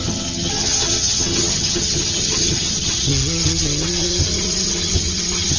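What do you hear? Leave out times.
Sweet pork longanisa sausages sizzling steadily as they fry in a pan, browning in their own fat and sugary juices.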